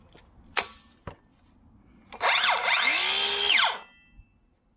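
Stanley FatMax V20 18V cordless circular saw briefly triggered with no load. The motor spins up with a rising whine, then winds down about a second and a half later. A few light handling clicks come before it.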